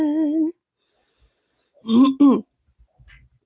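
A solo woman's voice sings a cappella, holding a long note with a steady vibrato that breaks off about half a second in. After a pause, two short voiced sounds with sliding pitch come near the middle.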